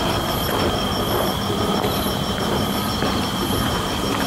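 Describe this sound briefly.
Crickets and other insects chirping.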